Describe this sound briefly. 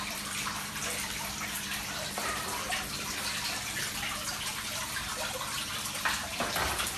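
Water running and splashing steadily from the bamboo spouts of an indoor koi pond waterfall, over a steady low hum.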